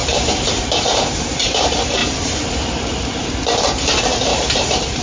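Metal ladle and spatula clanking and scraping against a wok during stir-frying of egg fried rice: several sharp clanks at uneven spacing, the loudest about two-thirds of the way through. A steady low rumble runs underneath.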